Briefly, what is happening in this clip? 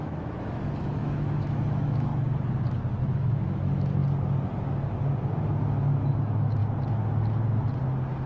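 Road traffic.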